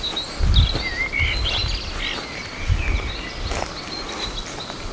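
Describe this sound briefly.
Small birds chirping and singing on and off throughout.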